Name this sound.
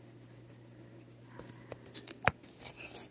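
cat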